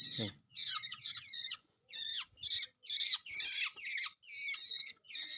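Young long-tailed shrikes giving harsh, raspy calls in quick succession, about two or three a second: the begging calls of fledglings asking to be fed.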